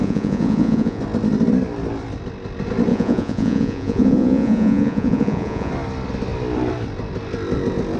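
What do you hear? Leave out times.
A 250 cc two-stroke dirt bike engine being ridden, its pitch rising and falling over and over with throttle and gear changes.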